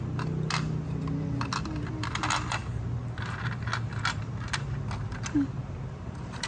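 Small plastic toy pieces clicking and clattering as they are handled and pressed into a plastic miniature dollhouse: light, irregular clicks, a few in quick clusters around the middle.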